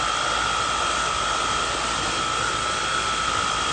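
CRUIFU cordless pressure washer's battery-powered motor running steadily with a high whine, and its water jet hissing against vinyl siding.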